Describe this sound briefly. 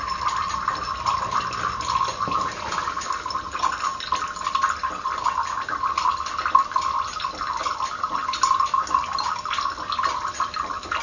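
Brake fluid trickling and dripping through a bleed tube into a small glass jar as a motorcycle's front brake caliper is bled, a steady trickle with many small irregular drips.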